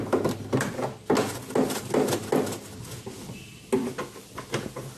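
Hand-scrubbing and wiping strokes on the plastic liner inside a refrigerator compartment, with light knocks against the walls; it cuts off suddenly about four and a half seconds in.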